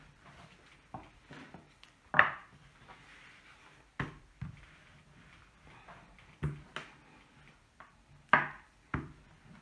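Rolling pin worked back and forth over a sheet of fondant on a wooden table, giving irregular knocks and thumps against the wood every second or two. The loudest come about two and a half seconds in and again near the end.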